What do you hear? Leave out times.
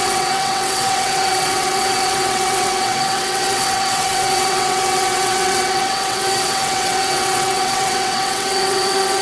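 Capspray HVLP turbine sprayer running with a steady whine over a rush of air hiss.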